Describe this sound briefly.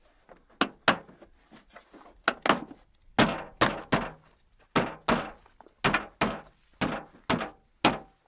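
A plastic liftgate trim panel being pressed and thumped home by hand, its retaining clips popping into the liftgate.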